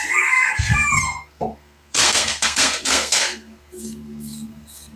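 A rooster crows once, for about a second and a half. A couple of seconds later comes a quick run of about five sharp clatters, the loudest sounds here, as a plate knocks against the stainless steel washing basin.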